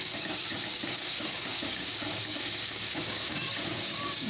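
A spatula stirring and scraping tomato masala frying in oil in a metal pan, over a steady sizzle.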